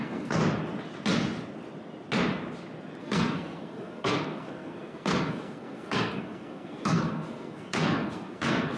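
A basketball dribbled on a wooden plank floor, bouncing about once a second, each bounce echoing in the large open barn loft.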